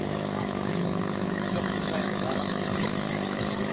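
Small 6.5 hp longtail racing-boat engine running, a steady drone that holds its pitch throughout.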